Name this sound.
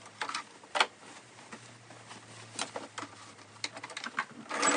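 sewing machine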